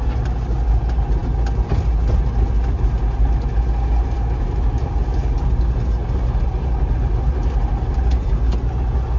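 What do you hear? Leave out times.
Trabant 601's two-cylinder two-stroke engine running while the car drives along, heard from inside the cabin as a steady low drone.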